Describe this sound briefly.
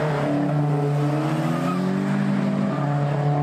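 Fiat Ritmo Abarth 130TCs' naturally aspirated twin-cam four-cylinder engines, breathing through Weber twin-choke carburettors, pulling hard past the camera.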